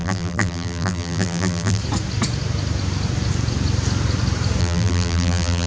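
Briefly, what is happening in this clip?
A steady low rumble like an engine running, under an even high hiss, swelling slowly and easing off.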